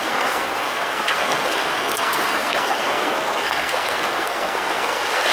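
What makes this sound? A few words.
river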